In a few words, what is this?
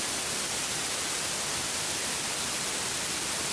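static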